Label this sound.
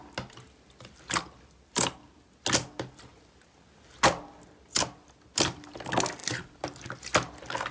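slime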